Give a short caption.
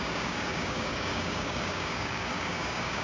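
Boat's engine running steadily and loud inside its engine room, with a constant low hum under a dense mechanical noise.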